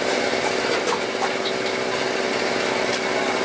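Steady drone of a small engine running without change, with a few faint clicks of a metal ladle on the wok and the rice box.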